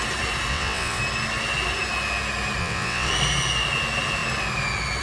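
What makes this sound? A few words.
hand mixer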